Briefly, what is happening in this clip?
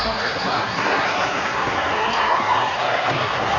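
Basketball game sound in a school gym.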